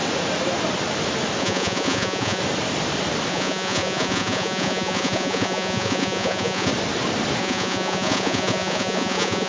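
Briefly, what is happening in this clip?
Waterfall: the steady, even rush of falling water, unbroken throughout.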